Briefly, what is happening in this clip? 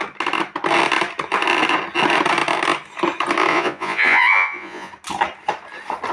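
A cardboard toy-blaster box being handled and opened: rustling, scraping and crackling of cardboard and packaging, with sharp clicks.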